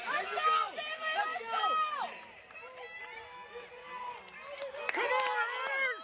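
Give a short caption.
Spectators in a stadium yelling and cheering for runners in a race, with high-pitched, drawn-out shouts one after another over crowd noise.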